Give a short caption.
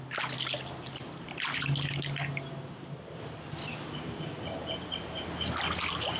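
Pool water splashing and dripping in several short bursts as a small plastic test-kit collection tube is dipped into the pool and lifted out to fill it.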